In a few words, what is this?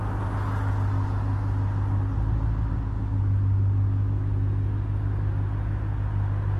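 car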